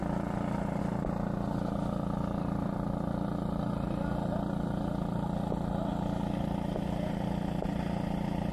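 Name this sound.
RC airplane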